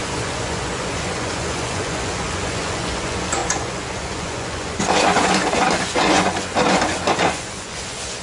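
Shrimp and vegetables sizzling in a frying pan with a steady hiss. From about four and a half seconds in comes a quick run of scrapes and clatters as the food is stirred and tossed in the pan.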